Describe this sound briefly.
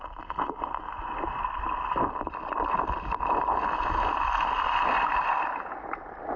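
Seawater sloshing and gurgling against a camera held just below the surface, heard muffled and underwater, with many small clicks and knocks and a steady hiss that swells and eases.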